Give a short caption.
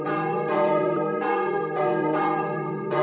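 Church bells ringing together in a full peal (volgelui), played back through a bell-ringing simulator.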